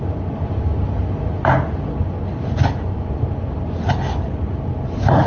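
Kitchen knife cutting through a tomato and knocking on a wooden cutting board: about five cuts, a sharp knock about one and a half seconds in and the loudest near the end, with fainter ones between.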